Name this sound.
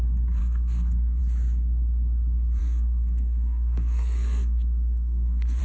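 embroidery thread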